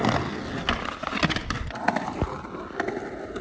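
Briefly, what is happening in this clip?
Skateboard wheels rolling over pavement.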